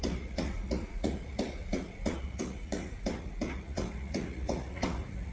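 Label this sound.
clicking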